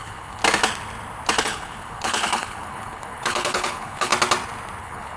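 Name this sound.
paintball marker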